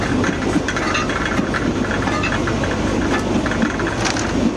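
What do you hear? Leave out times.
Narrow-gauge forest railway coaches running, heard from an open end platform: wheels clacking and rattling over the track with brief high squeals.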